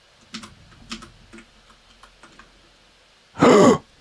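A few faint computer keyboard keystrokes, then, about three seconds in, a brief loud wordless vocal sound from a man.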